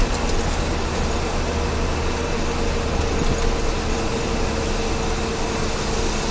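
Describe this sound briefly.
Diesel truck engine running steadily.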